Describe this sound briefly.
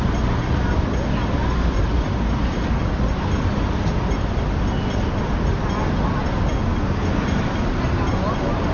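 City street traffic noise, steady throughout.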